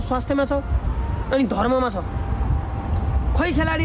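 A man speaking in short phrases with pauses between them, over a steady low background rumble.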